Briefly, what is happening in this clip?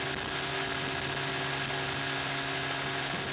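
Yamaha FZ150i motorcycle's single-cylinder engine running steadily at high revs at highway speed, under a rush of wind noise.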